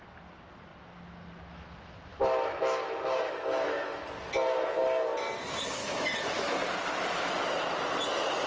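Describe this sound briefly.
Amtrak passenger train approaching with a low rumble.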